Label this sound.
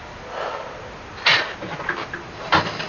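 breathing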